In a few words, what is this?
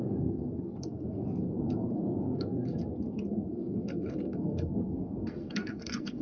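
oil pump parts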